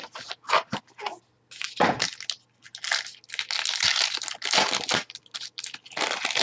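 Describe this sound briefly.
Wrapping of a sports trading card box and pack torn open and crinkled by hand, in an uneven run of rips and crackles.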